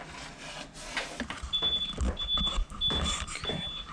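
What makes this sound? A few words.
UPS alarm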